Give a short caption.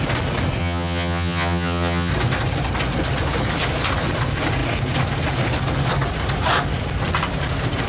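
UAZ-469B's four-cylinder petrol engine running steadily under load, heard from inside the cab while driving slowly over rough dirt track, with scattered knocks and rattles.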